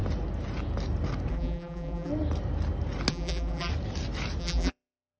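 A hand blade cutting through a large mrigal carp's flesh and scales: faint snips and clicks, with one sharp click about three seconds in. The sound stops abruptly near the end.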